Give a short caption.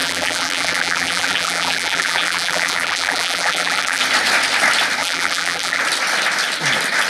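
Concert audience applauding.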